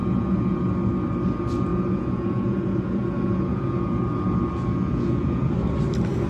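Electric box fan running: a steady low whir with a faint high whine, and a few faint clicks about one and a half seconds in and near the end.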